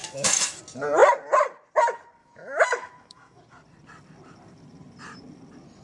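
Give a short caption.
German Shepherd dog vocalizing excitedly at play.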